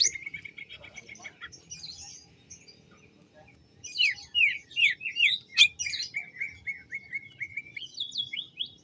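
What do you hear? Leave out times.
Male cucak ijo (green leafbird) singing in phrases of rapid chirps and trills with short pauses between them.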